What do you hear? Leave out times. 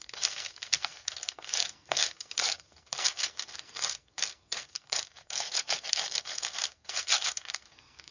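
Crayola oil pastel scribbled in quick back-and-forth strokes across crinkled composition-notebook paper.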